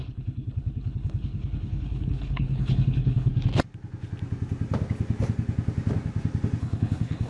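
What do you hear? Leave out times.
Polaris Ranger utility vehicle's engine running at idle, an even rapid pulsing.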